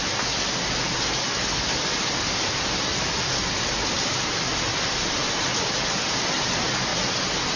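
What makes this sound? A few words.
thunderstorm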